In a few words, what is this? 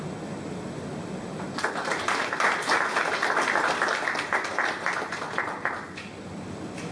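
applause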